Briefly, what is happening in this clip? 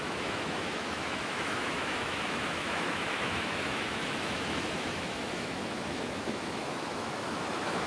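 Ocean surf breaking and washing up a sandy beach.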